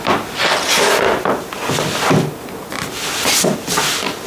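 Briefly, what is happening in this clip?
Stone-pattern floor mat being laid on a wooden floor: a string of rustles, rubs and light slaps as the sheet is slid into place and pressed flat by hand.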